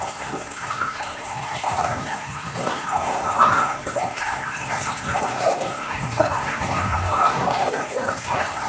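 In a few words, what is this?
pouring water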